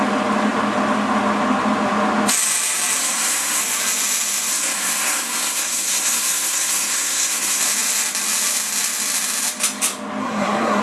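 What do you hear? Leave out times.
Arc welding with a Hobart welder.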